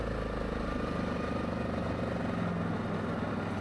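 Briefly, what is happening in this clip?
ATV engine running steadily as it is ridden along a road, its pitch drifting a little up and down with the throttle.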